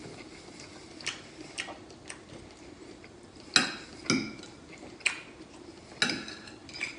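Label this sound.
cutlery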